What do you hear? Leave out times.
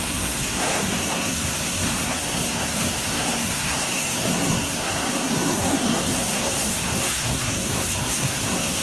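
High-pressure car wash wand spraying water against a pickup truck's side and wheel, a loud steady hiss that starts abruptly a moment in.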